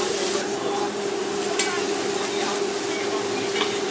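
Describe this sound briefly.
Chopped scallions sizzling in hot oil in a cast-iron skillet. The hiss starts suddenly as they drop in, with scattered crackles and pops, and a wooden spatula stirs them through the oil.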